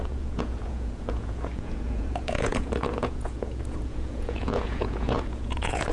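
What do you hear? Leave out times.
Biting into and chewing frozen chocolate-coated ice cream bars.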